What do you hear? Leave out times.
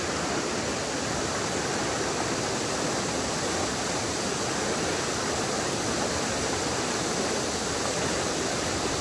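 A rough river rushing steadily, an even noise of flowing water with no change in level.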